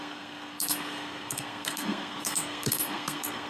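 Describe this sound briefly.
Computer keyboard keys and mouse buttons clicking in scattered short runs, over a faint steady hum.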